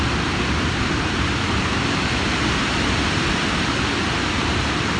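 Water pouring over a reservoir dam's overflow weir and rushing down a stepped concrete spillway: a steady, even rush of white water.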